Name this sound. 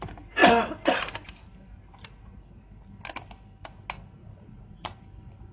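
plastic packaging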